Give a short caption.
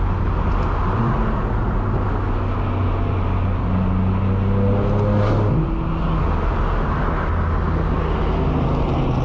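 Straight-piped BMW M4 F82's twin-turbo inline-six running loud through its non-resonated AWE Track exhaust while driving.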